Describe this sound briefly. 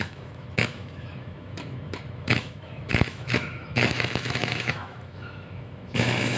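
Stick welder striking an arc on a steel pipe joint. A few short crackling pops.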